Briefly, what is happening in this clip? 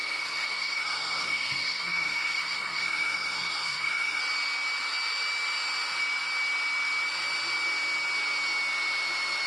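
Handheld rotary tool running at high speed with a steady high-pitched whine, grinding rust spots off the iron haft of an antique war hammer.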